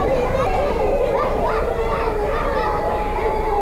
A school called école de Sart. Sounds are coming from very young children playing.